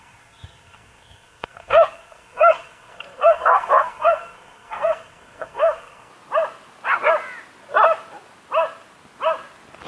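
A dog barking over and over, about one and a half short barks a second, some in quick pairs, starting about one and a half seconds in.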